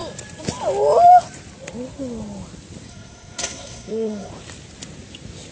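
A run of short, wordless, honk-like vocal cries, each bending up then down in pitch. The loudest comes about a second in, and weaker ones follow.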